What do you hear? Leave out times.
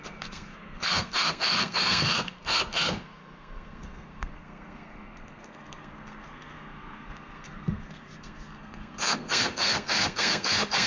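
Cordless drill driving self-tapping screws into the fibreglass side skirt in short trigger pulses.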